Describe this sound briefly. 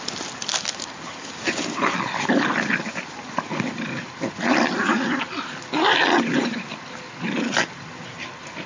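Dogs play-fighting, growling in short, irregular bursts as they wrestle.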